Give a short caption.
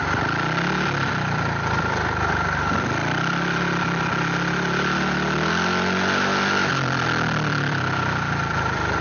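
Speedway bike's single-cylinder engine running, its pitch rising and falling again and again as the throttle is worked on and off.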